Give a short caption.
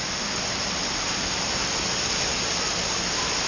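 Steady rush of falling, splashing water, unbroken and even throughout.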